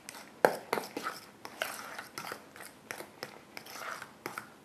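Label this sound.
spoon and bowl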